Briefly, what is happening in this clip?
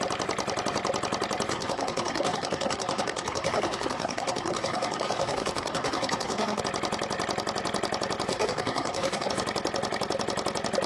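Self-built model flame-eater (hot-air vacuum) engine running steadily: a rapid, even run of sharp knocks, almost like a small diesel.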